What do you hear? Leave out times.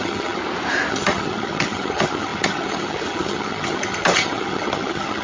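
Several short crisp snaps of raw cabbage leaves being broken and bitten.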